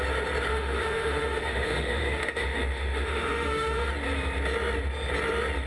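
Dacia Duster race car's engine heard from inside the cockpit while driven hard, its pitch climbing and dropping again and again as it accelerates and shifts, over a heavy low rumble.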